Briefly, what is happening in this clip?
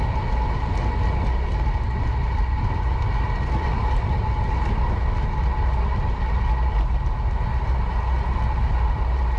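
Steady loud rumble with a constant hum, the noise of riding a bicycle along a paved path: wind and tyre noise picked up by a bike-mounted camera.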